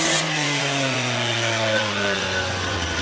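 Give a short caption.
Two-stroke gas cut-off saw running at full throttle while cutting.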